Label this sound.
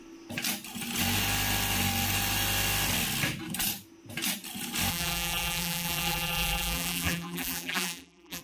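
buttonhole machine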